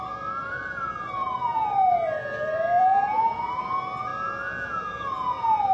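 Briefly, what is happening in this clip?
Emergency vehicle siren wailing.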